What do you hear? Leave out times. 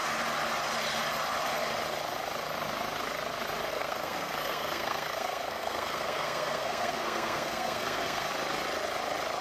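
Bell 429 twin-turbine helicopter lifting off and climbing away, its main rotor and turbines running at take-off power with a steady, dense noise.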